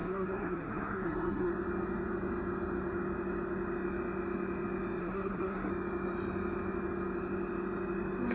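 Inside a BKM-321 trolleybus standing still: a steady two-tone electric hum from its onboard equipment over a low rumble of the vehicle and street traffic, with a brief sharp hiss near the end.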